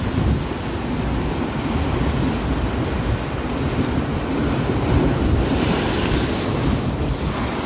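Ocean surf breaking and washing over shore rocks, with wind buffeting the microphone; a bigger wave crashes about five and a half seconds in.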